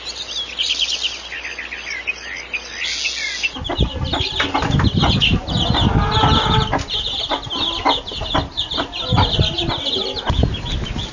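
Chickens clucking among rapid high chirping, with a run of knocks and thumps starting about three and a half seconds in.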